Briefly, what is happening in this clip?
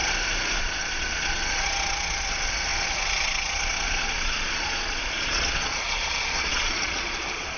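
Go-kart engine running hard on track, its pitch climbing on the straights and sagging when the driver lifts.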